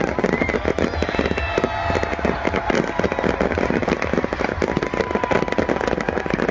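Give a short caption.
Large fireworks barrage going off nonstop: dense, rapid crackling and popping reports layered over a continuous rumbling roar, with occasional brief whistle-like tones.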